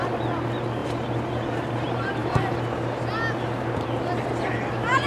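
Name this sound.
shouting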